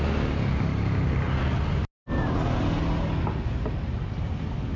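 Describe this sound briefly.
Street traffic noise: motorbikes and cars passing on a city road, a steady low rumble.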